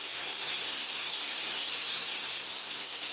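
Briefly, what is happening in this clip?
Steady high-pitched outdoor hiss, with a few faint, short high chirps scattered through it.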